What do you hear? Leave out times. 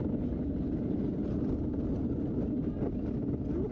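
Gravity luge cart rolling down a concrete track: a loud, steady rumble from its wheels.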